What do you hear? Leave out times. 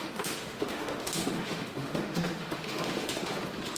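Mahjong tiles clicking against each other and on the table top as a hand is flipped face up and pushed into place, in a string of irregular sharp clacks.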